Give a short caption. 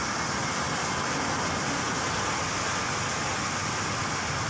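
Diesel engine of a Tadano rough-terrain crane running steadily with a dense mechanical noise.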